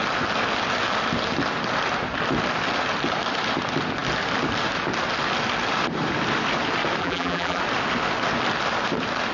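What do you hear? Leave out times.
Firecrackers and fireworks going off all over a city at once, merging into a steady crackle like heavy rain, with sharp pops and bangs scattered through it.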